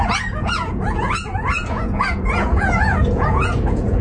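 A litter of young puppies whining and yelping at once, many short high cries overlapping several times a second: hungry pups crying to be fed.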